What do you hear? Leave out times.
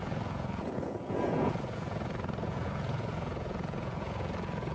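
Z-20 helicopter with its five-blade main rotor hovering, a steady beating rotor and turbine noise.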